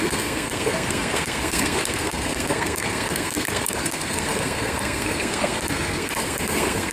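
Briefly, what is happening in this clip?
A creek running steadily, under a small twig campfire crackling, with many sharp snaps and pops scattered irregularly through it.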